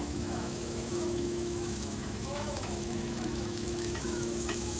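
Beef steak sizzling on a tabletop Korean barbecue grill: a steady frying hiss with a low hum underneath. A few light clicks come as metal tongs turn the meat.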